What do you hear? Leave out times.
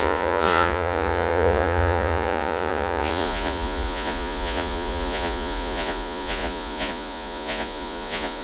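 TIG welder tack welding.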